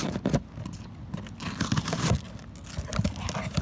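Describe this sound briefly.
Packing tape being scratched at, peeled and torn off a sealed cardboard shipping box, in a string of irregular scratches and rips.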